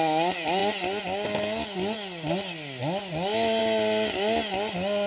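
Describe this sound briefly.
Stihl MS 500i fuel-injected two-stroke chainsaw revving briefly.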